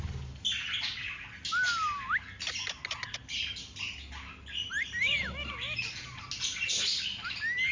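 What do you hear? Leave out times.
Parakeet calling: short whistled chirps that rise and fall in pitch, mixed with harsh squawks, with scattered sharp clicks between them.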